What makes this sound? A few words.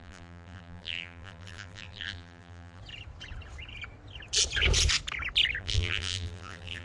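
budgie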